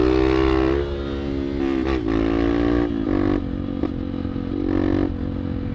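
Honda Bros 150's single-cylinder four-stroke engine revved hard and held high for about a second while the bike is up on its rear wheel in a wheelie, then dropping back. Three short throttle blips follow, about one and a half, three and four and a half seconds in.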